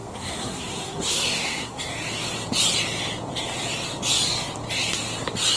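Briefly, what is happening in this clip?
Upright hand pump inflating the air chambers of an inflatable kayak.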